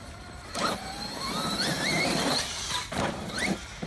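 Cen Reeper 1/7 scale RC monster truck's electric motor and drivetrain whining, rising in pitch as it accelerates over the dirt, with a sharp thump about three seconds in.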